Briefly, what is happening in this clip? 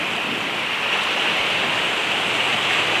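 Steady rush of sea surf, an even wash of noise with no breaks.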